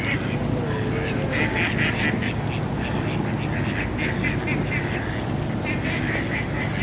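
Mallard ducks quacking in quick runs of calls, several bursts a few seconds apart, over a steady low rumble.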